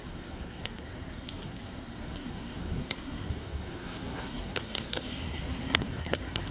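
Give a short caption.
Rain falling.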